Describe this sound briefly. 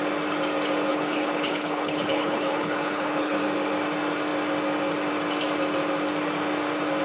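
Electric meat grinder running steadily, its motor giving a constant even-pitched hum while meat is forced through the cutting plate and extruded as mince.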